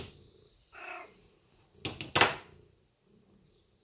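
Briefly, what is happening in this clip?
Tortoiseshell cat meowing a few times in a hoarse, raspy voice.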